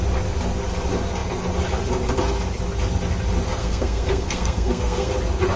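Gas stove burner running steadily under a pot of water and sugar heating into syrup. A few light clinks of a stirring spoon against the pot sound through it.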